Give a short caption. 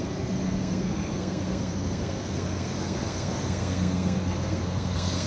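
A steady low engine drone over a constant wash of outdoor noise.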